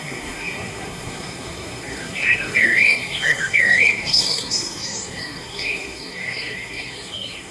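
Small songbirds singing and chirping in short, varied phrases, loudest in a cluster about two to four seconds in, then fainter calls.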